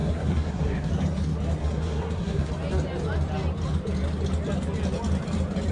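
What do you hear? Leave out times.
Car engine idling steadily.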